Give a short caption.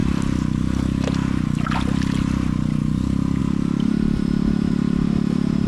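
A small engine running steadily with an even low hum, with a few faint clicks over it.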